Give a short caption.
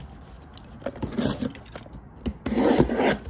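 A corrugated cardboard shipping case being handled and opened by hand: cardboard rubbing and scraping in scattered bursts.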